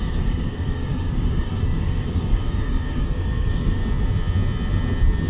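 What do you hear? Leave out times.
Cabin sound of an Airbus A320-232's IAE V2500 turbofan engines at takeoff thrust during the takeoff roll: a loud, heavy rumble of engines and wheels on the runway under a steady high fan whine.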